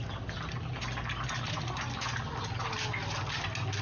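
A freshly cracked egg frying in hot oil in a pan, sizzling with dense crackles and pops that thicken after the first second or so.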